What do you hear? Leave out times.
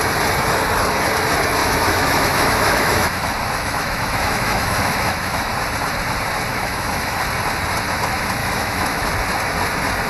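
Sugarcane harvester at work in the field: a steady, dense rushing noise of machinery with no clear engine note.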